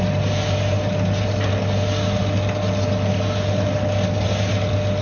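Spiral dough mixer running with a steady motor hum and a constant whine, churning a dry, crumbly biga of flour, water and yeast.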